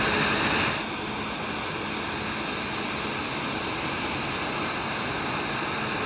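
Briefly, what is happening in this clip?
Steady rushing machinery noise of a CLAAS Lexion 8800 combine harvester working, with a faint low hum.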